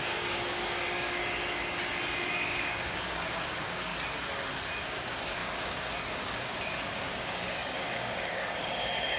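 O scale model freight train rolling past on its track: a steady rumble and clatter of the cars' wheels, with crowd chatter in a large hall behind. Near the end it gets louder as a model diesel locomotive's engine sound comes close.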